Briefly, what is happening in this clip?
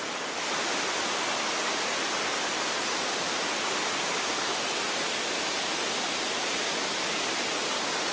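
Mountain stream rushing down partly frozen waterfalls: a steady, even rush of water.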